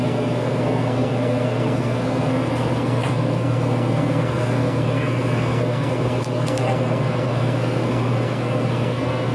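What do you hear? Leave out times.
Steady mechanical hum of a running fan motor, with a few sharp clicks of metal pliers picking at a small animal skull.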